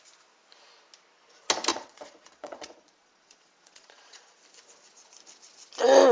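Kitchen clatter of a spoon and a seasoning container against a slow-cooker crock: a few short knocks about one and a half and two and a half seconds in, then a louder scraping clatter about six seconds in.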